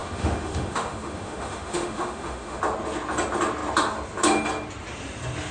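Small metallic clicks and scrapes of a screw being turned by hand to loosen a brass clock bell from its mount. About four seconds in a louder click is followed by a faint ring.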